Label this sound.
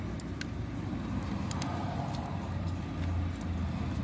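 car engine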